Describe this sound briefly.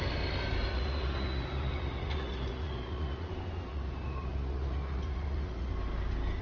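Kenworth dump truck's Cat diesel engine pulling away and driving past.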